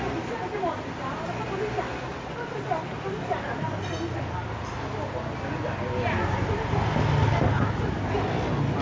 Siwei St., Yonghe Dist., New Taipei City - In the market
In the market, Sony ECM-MS907, Sony Hi-MD MZ-RH1
New Taipei City, Taiwan, 21 January